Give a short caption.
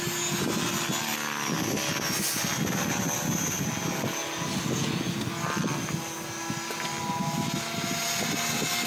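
T-Rex radio-controlled model helicopter flying overhead.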